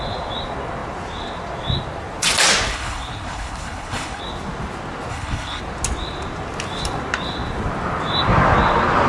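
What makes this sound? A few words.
air rifle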